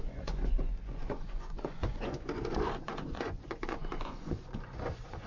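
Scattered knocks, clicks and rustling as a plastic oil drain bowl full of used engine oil is handled under a boat's inboard engine during an oil change.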